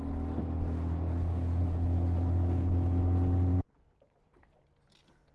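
Small aluminium fishing boat's outboard motor running steadily at speed as the boat crosses the lake, cutting off suddenly about three and a half seconds in. A faint low hum and a few small clicks follow.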